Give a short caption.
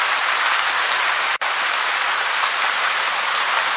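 Gentle rain falling steadily: a dense, even patter of many small drops.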